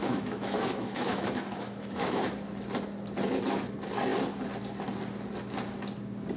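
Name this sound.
wrapping paper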